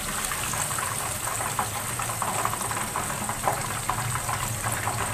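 Chicken leg pieces deep-frying in hot oil near the end of their first fry: a steady sizzle dotted with many small crackles.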